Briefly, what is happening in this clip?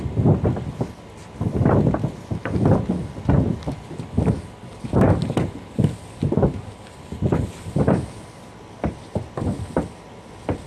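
Footsteps across a mobile home roof.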